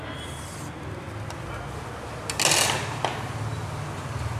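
Marker pen drawing a short line along a set square on a whiteboard: a brief scratchy hiss about two and a half seconds in, then a light click, over a steady low background hum.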